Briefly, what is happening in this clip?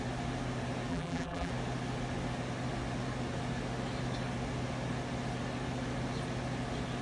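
Spirit box radio sweep giving continuous static: a steady hiss over a low, even hum.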